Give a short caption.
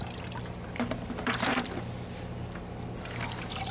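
Cloudy maceration water sloshing in a plastic bucket as a gloved hand works over a wolf skull.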